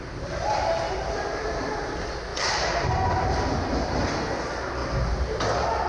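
Two sharp knocks about three seconds apart, a hockey puck being shot or striking the boards, each ringing briefly in the arena, over faint voices.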